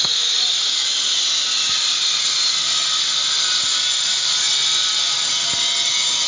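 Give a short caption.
An electric power tool running continuously with a high whine that sinks slowly in pitch over a steady hiss.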